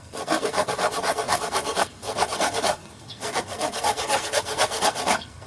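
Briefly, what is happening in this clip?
Handsaw cutting through a wooden plank: runs of quick back-and-forth rasping strokes, stopping briefly a few times between runs.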